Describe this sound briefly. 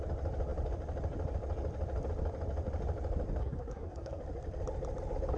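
Kawasaki Vulcan 1500 Nomad's V-twin engine running as the motorcycle rolls slowly, heard close from the bike.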